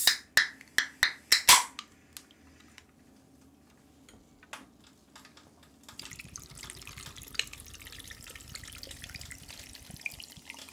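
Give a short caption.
Grape soda poured over ice into a glass.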